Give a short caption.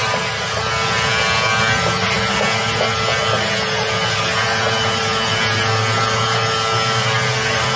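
Handheld electric angle grinder with an abrasive wheel running against the steel rod of a hydraulic cylinder: a steady motor whine over a continuous grinding hiss.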